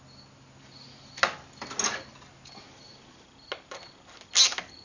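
Hand tools clattering: a screwdriver is picked out of a toolbox and set down on top of the batteries, a few sharp clicks and knocks with the loudest near the end. A faint high chirp repeats about twice a second behind it.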